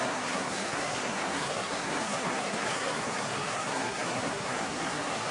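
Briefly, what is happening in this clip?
Ganga River in flood: fast, swollen floodwater rushing past in a steady, unbroken wash of noise.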